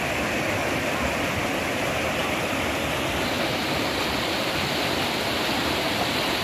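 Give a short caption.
Shallow mountain stream rushing steadily over rocks, an even wash of water noise.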